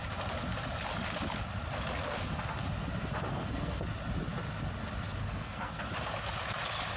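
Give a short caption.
Hyundai 140LC-9A excavator's diesel engine running steadily.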